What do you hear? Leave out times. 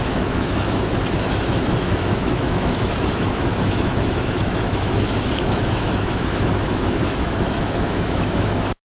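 Water and slurry gushing from a pipe into a wooden box at an alluvial gold plant, a steady dense rush with a low hum underneath.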